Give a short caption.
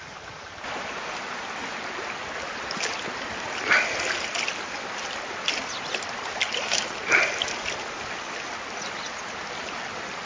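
Steady rush of river water around an inflatable boat.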